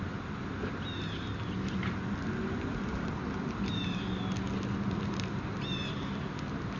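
A bird giving short calls three times, over a steady low hum and faint scattered clicks.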